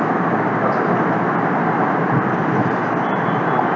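Steady background noise, a constant even hiss with no distinct events.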